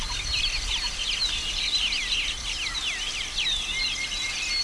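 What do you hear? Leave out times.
Dense chorus of many wild birds calling at once, short chirps and whistles overlapping throughout, over a steady high pulsing trill and a low rumble.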